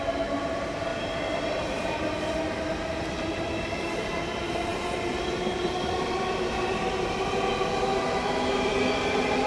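SBB ICN (RABDe 500) tilting electric train running past at speed: a steady rumble of wheels on rails with several steady whining tones from its electric drive.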